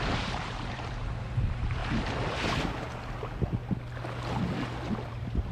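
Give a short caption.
Water rushing and splashing around a rider sliding back and forth across a halfpipe water slide, with wind buffeting the microphone.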